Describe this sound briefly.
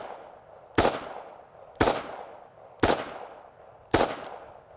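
Rock Island Armory AL22M .22 Magnum revolver firing.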